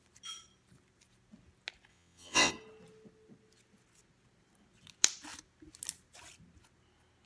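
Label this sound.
slime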